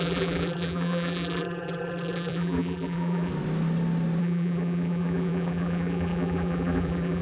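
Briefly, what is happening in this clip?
Turbocharged LS V8 of an S10 drag truck at full throttle, its revs climbing and dropping back several times through gear changes.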